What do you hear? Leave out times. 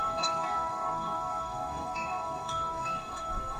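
Wind chimes ringing.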